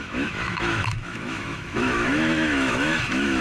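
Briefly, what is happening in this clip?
Dirt bike engine revving up and down with the throttle, heard from a helmet camera. A few sharp knocks break in.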